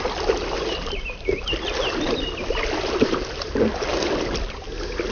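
Wading steps through a shallow stream: water sloshing and splashing softly around the legs.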